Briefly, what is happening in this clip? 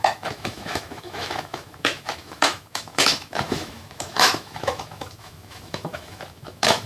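Hands rummaging through shredded paper packing in a clear plastic tub, giving irregular rustling with sharp crinkles and crackles of paper and plastic.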